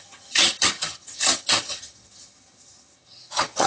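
Tarot cards being handled, making a series of sharp clicks and snaps: a few in the first two seconds, then two close together near the end as a card is brought down onto the spread.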